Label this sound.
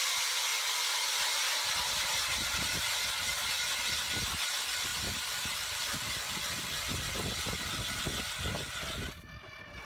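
ice auger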